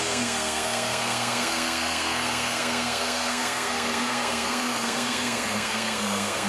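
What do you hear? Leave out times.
Pro stock pulling tractor's turbocharged diesel engine running at full throttle under heavy load, pulling a weight-transfer sled.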